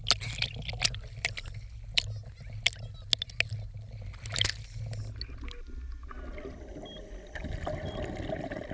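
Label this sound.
scuba regulator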